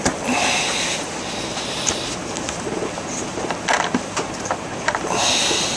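Paracord being pulled and wrapped around a small knife handle, with rustling of cord and sleeve close to the microphone. Scattered light clicks and taps, the sharpest one about three and a half seconds in.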